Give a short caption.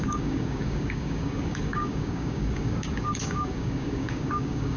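ECG-942 cordless SIM-card handset's keypad beeping faintly as its navigation keys are pressed.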